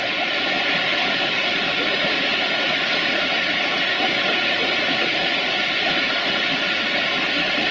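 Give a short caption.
Steady, even rushing hiss with no rhythm and no changes.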